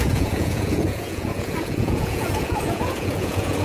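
Busy street ambience: a steady low rumble, with scattered voices of passers-by in the background.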